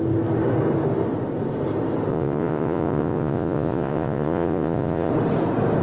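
Field recording of strong wind used as a soundtrack: a steady, dense low rushing noise with faint held tones inside it.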